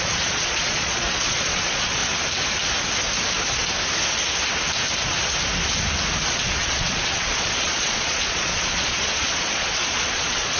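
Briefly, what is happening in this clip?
Steady rainfall.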